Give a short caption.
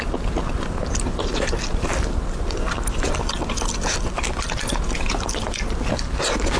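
A person chewing and biting food.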